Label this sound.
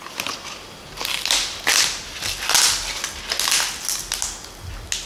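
green onion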